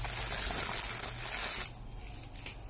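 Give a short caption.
A sheet of paper being handled and folded, rustling and crinkling.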